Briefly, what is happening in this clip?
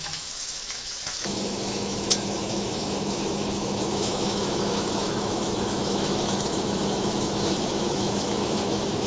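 Fish frying in oil on a tawa, sizzling.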